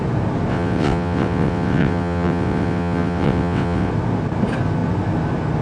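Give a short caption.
Knife slicing baked chicken breast on a wooden cutting board.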